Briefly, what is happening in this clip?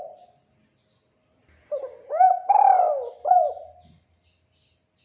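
Spotted dove cooing.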